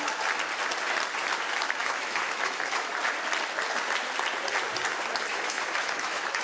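A roomful of people applauding, many hands clapping at once at an even level.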